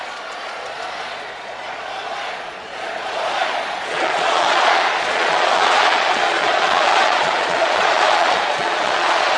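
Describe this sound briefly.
Arena crowd cheering, a pop for a wrestler's entrance.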